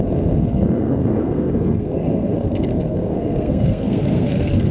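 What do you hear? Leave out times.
Wind buffeting a GoPro's microphone during a fast ski run.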